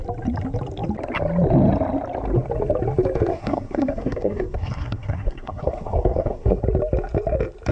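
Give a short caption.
Muffled underwater sound of a flowing river, heard through a submerged camera: a steady wash of rushing, gurgling water with many small clicks and wavering tones.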